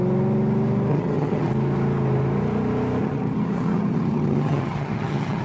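Lexus IS F's V8 engine accelerating, heard from inside the cabin. The engine note rises, drops at a gear change about two and a half seconds in, rises again, then falls away near five seconds as the car eases off.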